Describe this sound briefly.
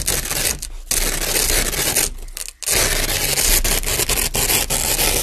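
Yellow Velcro hook-and-loop strips being peeled off a hook-and-loop board.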